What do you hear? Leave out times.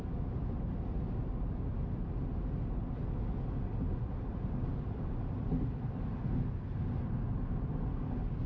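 Steady cabin noise of a 2000 Honda Accord LX cruising at freeway speed, heard from inside the car: tyre and road noise with the 2.3-litre four-cylinder engine running underneath.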